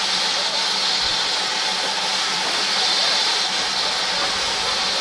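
Steam locomotive giving off a loud, steady hiss of steam.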